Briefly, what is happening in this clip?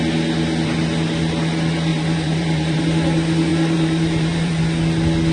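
Steady mechanical hum and hiss of milking-parlor machinery running, with a few steady low tones.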